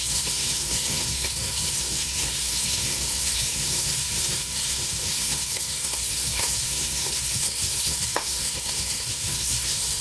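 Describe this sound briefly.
Diced pork belly sizzling steadily in oil in a metal pot, the raw pieces just starting to fry.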